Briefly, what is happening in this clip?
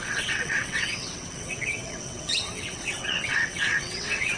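Several birds chirping and calling in short repeated phrases, faint, over a steady high-pitched hum and a soft outdoor background.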